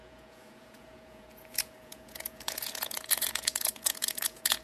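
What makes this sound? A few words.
card pack wrapper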